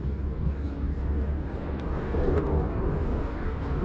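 Wind buffeting the microphone: a steady low rumble, with a stronger gust about two and a half seconds in.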